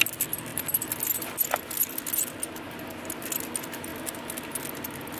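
A dog's metal chain collar jingling and clinking as the dog is petted and shifts about: a quick flurry of clinks for the first two seconds or so, then a few scattered ones.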